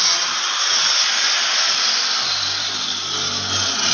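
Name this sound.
power drill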